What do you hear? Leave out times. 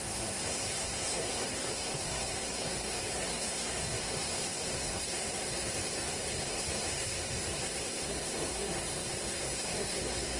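End mill in a milling chuck slotting AISI 1045 steel on a machining centre.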